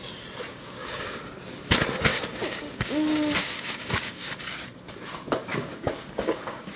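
Scattered light knocks and rustling, with a toddler's short, even-pitched whine about two and a half seconds in.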